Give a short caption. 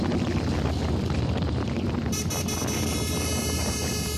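Motorcycle riding with engine rumble and wind on the microphone.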